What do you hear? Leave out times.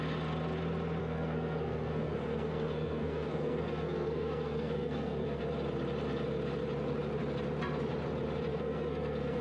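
Heavy diesel engine running steadily.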